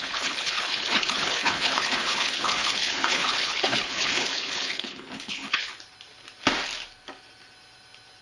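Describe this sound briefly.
Clear plastic bag of jigsaw puzzle pieces crinkling as it is handled, in three stretches.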